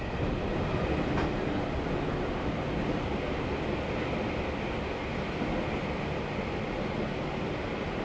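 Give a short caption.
A JR West 221-series electric train running at speed, heard inside the car.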